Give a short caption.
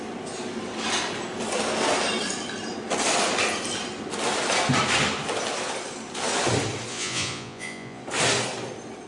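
Ceramic floor tile cracking and clattering as a floor scraper machine's blade breaks it off a concrete slab: a rapid, irregular string of sharp cracks, clinks and knocks over a steady background noise.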